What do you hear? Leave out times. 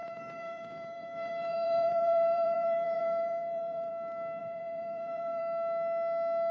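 Civil-defense tsunami warning siren sounding one steady, unbroken tone, its loudness slowly swelling and fading.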